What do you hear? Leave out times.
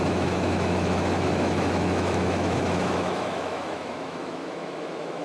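2013 Frigidaire 12,000 BTU window air conditioner running: a steady low hum with a rush of air from its fan.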